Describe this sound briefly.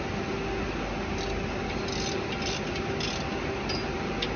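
Steady workshop machinery hum with a held tone.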